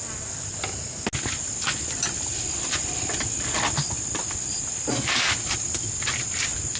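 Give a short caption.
Insects droning in a steady high band.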